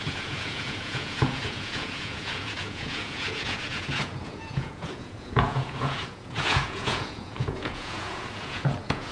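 Hand sanding of filler repairs on a Mk2 Ford Escort vinyl dash pad: steady scratchy rubbing strokes back and forth, with a few sharp taps.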